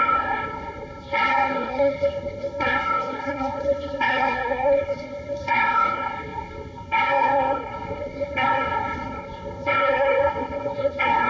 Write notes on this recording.
sound of a distant plane, birds, bells ringing (the church is on the right, on the top of a steep rocky hill)